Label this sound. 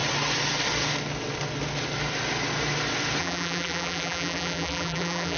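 frying food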